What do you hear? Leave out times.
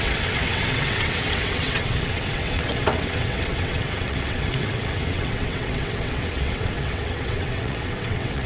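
Kimchi-and-tofu broth heating in a frying pan on a gas stove. A steady hiss runs under it.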